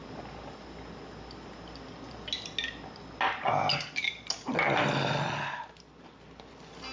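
Tableware clatter at a meal: beer glasses set down on the table and dishes and chopsticks clinking, a run of sharp knocks and clatters in the second half.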